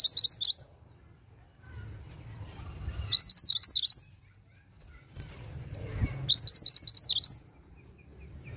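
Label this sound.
minivet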